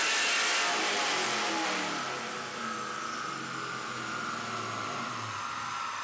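An engine on a Dynojet chassis dynamometer at high revs, near the end of a full-throttle pull. About one and a half seconds in it gets quieter as the throttle closes, and the engine winds down with a steadily falling pitch.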